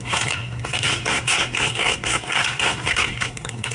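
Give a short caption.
Wooden hand mill grinding salt and pepper, twisted by hand: rapid runs of clicking.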